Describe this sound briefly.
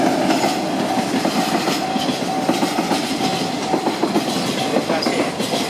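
A 21-car freight train, hauled by an EF66 electric locomotive, rolling past close by on a string of flat wagons: wheels clacking over the rail joints in a steady, repeating rhythm. A level-crossing warning bell rings throughout as a steady pulsing tone.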